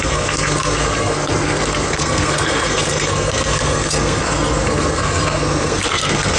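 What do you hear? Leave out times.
Light metallic clicks and scrapes of a cooking utensil against a pot while biryani masala is stirred in, over a steady low hum.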